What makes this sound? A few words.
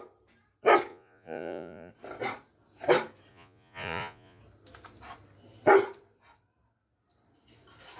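dog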